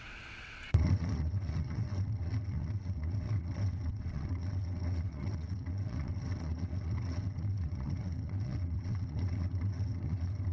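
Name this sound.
wind noise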